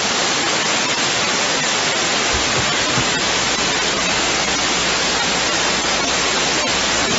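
Steady hiss of background noise, with scattered faint clicks and a faint low hum joining about three seconds in.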